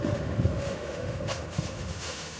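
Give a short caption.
Plastic bags rustling and items knocking as hands rummage through a cardboard box, with a few sharp clicks.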